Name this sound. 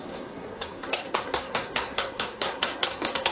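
spoons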